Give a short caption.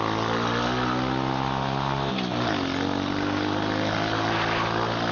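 Small motorcycle engine heard from the rider's helmet camera, revving up and falling off again and again as it runs through the gears in traffic.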